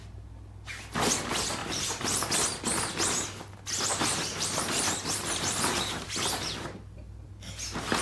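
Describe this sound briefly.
Kittens pouncing on and scrabbling at a fabric softbox: irregular bouts of rustling and scratching fabric with soft thumps, coming and going.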